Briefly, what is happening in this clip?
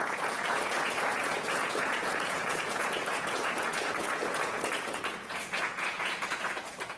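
Audience applauding.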